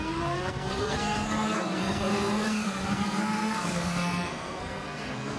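A pack of quarter-scale RC sportsman race cars running laps together. Several small engines at different pitches overlap, their notes rising and falling as the cars speed up and slow through the turns.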